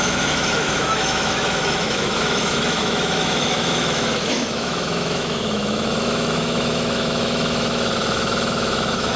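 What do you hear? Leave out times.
Miniature hand-built V12 engine in a scale model tank running steadily, its speed rising and falling several times.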